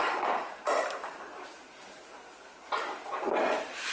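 Handling clatter as a 3D-printed plastic part is clamped into a metal bench vise: a few sharp knocks and clinks in the first second, a short lull, then more knocks near the end as a hammer is taken up.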